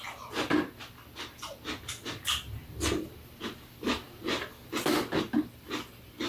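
Close-up mouth sounds of people eating: irregular chewing and lip-smacking, with spoon and chopsticks clicking against bowls and plastic containers; the sharpest click comes about five seconds in.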